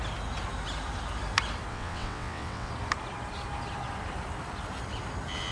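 Open-air ambience with a steady low rumble, a few short bird chirps, and three sharp clicks: two about a second and a half apart, and a third near the end.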